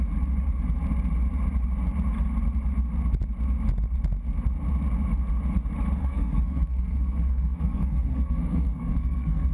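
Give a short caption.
Wind rushing over a GoPro's microphone on a moving road bike: a steady, loud low rumble.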